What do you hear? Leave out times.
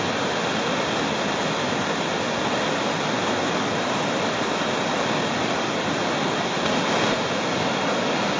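The South Umpqua River's falls: water pouring steadily over a broad, sloping bedrock ledge and churning into a pool below, an even, unbroken rushing.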